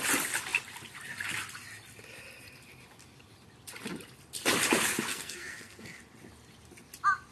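Water splashing and sloshing in a small plastic kiddie pool as a body flips into it, with another burst of noise about four and a half seconds in.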